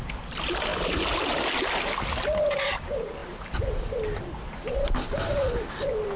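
Water splashing off a stand-up paddle for a couple of seconds. Then a pigeon cooing: a steady run of short, falling coos, roughly two a second.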